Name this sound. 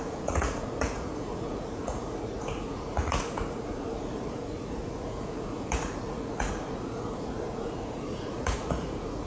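keyboard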